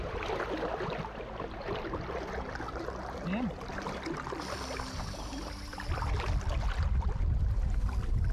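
Splashing, rushing river water close to the microphone, with a low rumble coming in about five and a half seconds in and becoming the loudest sound.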